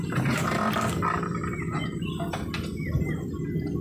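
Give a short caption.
Gill net being hauled by hand out of the river, water dripping and splashing off the mesh, with a few sharp knocks, over birds chirping in the trees and a steady low hum.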